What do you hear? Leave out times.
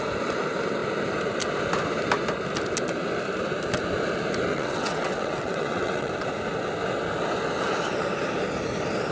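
Primus Omnilite Ti multi-fuel camping stove burning steadily under a frying pan of meatballs, with a few sharp ticks from the cooking meat.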